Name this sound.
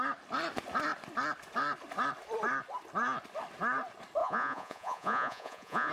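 duck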